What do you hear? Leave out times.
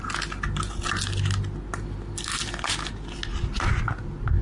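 Paper sticker seal being peeled and torn off a clear plastic capsule egg, with crinkling and the click of plastic as the egg is handled and opened. It comes as irregular crackles with a few sharper snaps.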